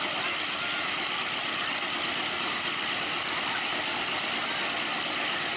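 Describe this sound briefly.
Warbird radial piston aircraft engines running steadily and loudly, with no change in pitch or level.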